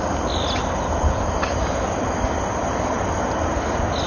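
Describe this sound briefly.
Steady high-pitched insect drone, over a low rumble, with a few brief faint chirps.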